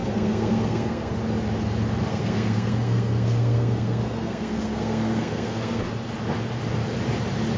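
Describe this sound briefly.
Fire boat's engines running hard while its water-cannon monitor sprays: a steady engine drone whose pitch shifts a little now and then, under a constant rushing noise.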